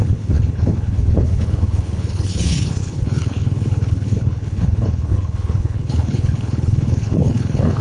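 Wind rumbling on the microphone over the road noise of a moving vehicle: a steady low rumble with a few brief gusts.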